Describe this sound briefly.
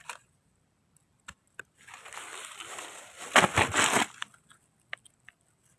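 Dry fallen leaves rustling and crunching in a few short bursts, with small clicks between, as hands move through leaf litter picking mushrooms.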